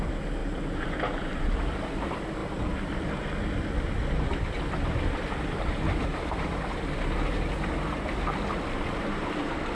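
Off-road vehicle's engine running low and steady as it crawls through muddy, water-filled ruts, with water sloshing around the tyres and wind rumbling on the microphone. The sloshing grows louder near the end.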